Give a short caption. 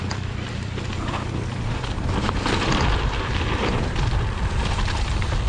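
Wind buffeting the microphone over the tyres of a mountain bike rolling fast down a rocky dirt trail, with frequent clunks and rattles from the bike over bumps and rocks.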